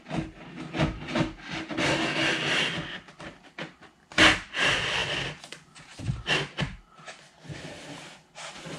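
Rocket body tube being worked down over a wooden fin can, the fins sliding into its cut slots: rubbing and scraping with scattered knocks and clicks, the sharpest about four seconds in. The slots are a little tight on the fins.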